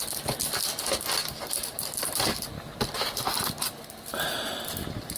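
Rapid light clicks and taps of board-game components and cards being handled in a plastic box insert, with a short rustle about four seconds in as a card deck is lifted out.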